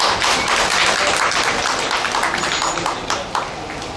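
Scattered applause from a small group, many irregular hand claps that thin out and stop about three and a half seconds in.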